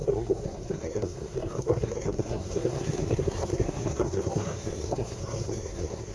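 Loud mountain wind buffeting the microphone: a steady rushing roar that surges in gusts.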